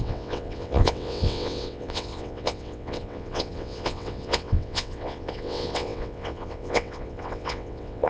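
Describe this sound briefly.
Close-up eating of crispy pata, deep-fried pork knuckle: crisp skin crunching and crackling under the teeth with chewing between bites, in irregular sharp clicks.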